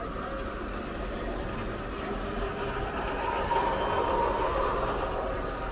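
Road traffic: a steady hum of vehicles, swelling as one passes by about four seconds in.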